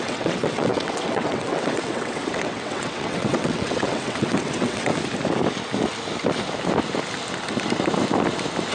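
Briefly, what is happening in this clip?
Wind gusting across the microphone with rain pattering, in uneven surges and many small sharp drop hits.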